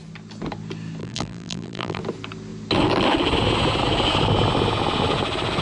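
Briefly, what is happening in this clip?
A few light clicks.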